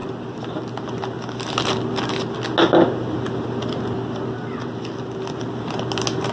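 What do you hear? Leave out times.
Small clear plastic zip-top baggies crinkling and rustling as they are handled, with scattered light clicks.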